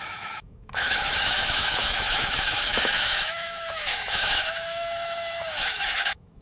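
Small electric motor and plastic gearbox of a walking monkey toy running hard, overdriven at 27 volts: a loud whirring gear clatter. It drops out briefly under a second in, a steady whine comes in twice in the middle, and the motor cuts off suddenly near the end.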